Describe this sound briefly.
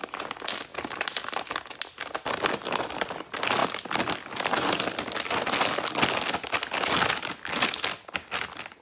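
Woven plastic feed sack crinkling and rustling as it is pulled open and smoothed flat by hand, a dense run of irregular crackles that rises and falls with the hand movements.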